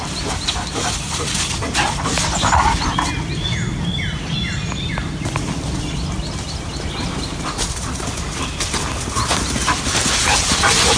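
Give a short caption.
Dogs panting and scrabbling in loose dry dirt while digging.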